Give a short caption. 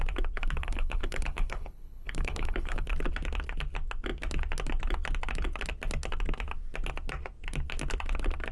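Continuous fast typing on a Keychron Q1 knob mechanical keyboard fitted with lubed Tealios linear switches, PE-foam and tape mods and PBT dye-sub keycaps: a dense run of keystrokes with two short breaks.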